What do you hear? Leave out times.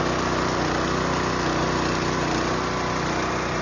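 Small petrol engine of a hand-pushed road-marking machine running steadily.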